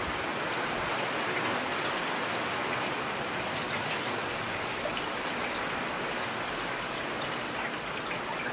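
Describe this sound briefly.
Heavy rain falling steadily: an even hiss with scattered sharper ticks of individual drops.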